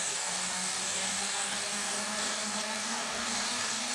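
Electric motors and propellers of a quadrotor drone whirring steadily at hover power, the pitch rising a little near the end as it lifts off.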